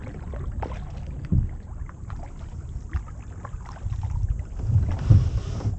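A kayak being paddled through calm water, with irregular paddle splashes and drips over a low steady rumble. The biggest splash comes about four and a half seconds in.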